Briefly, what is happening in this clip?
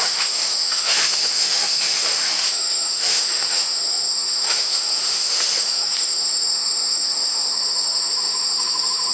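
A steady, high-pitched drone from a chorus of insects.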